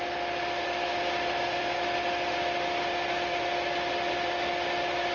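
Cooling fan of a Thermal Arc TIG welder running steadily while the machine is powered up: a constant whirring noise with a steady hum through it.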